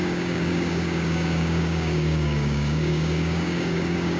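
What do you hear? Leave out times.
Caterpillar 312 hydraulic excavator's diesel engine running steadily as it digs and loads a dump truck.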